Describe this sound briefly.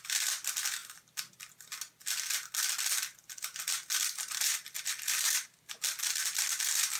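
A MoYu Weilong GTS3M Lite 3x3 speedcube being turned at speed.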